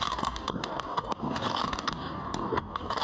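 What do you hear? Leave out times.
Fireworks popping and crackling in rapid, irregular succession, with hissing shots from a handheld roman candle.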